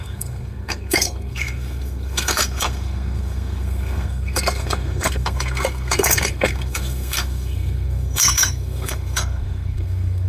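Metal frame and fittings of a folding fishing barrow being handled: irregular light clanks and clicks of steel tubing and parts knocking together, with a louder double knock late on.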